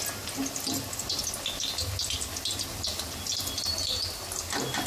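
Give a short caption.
Batter-coated chicken leg pieces deep-frying in hot oil in a kadai: a steady sizzle full of quick crackles and spitting pops.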